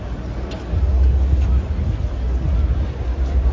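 Outdoor street ambience: a low rumble that grows louder about half a second in, under faint background voices.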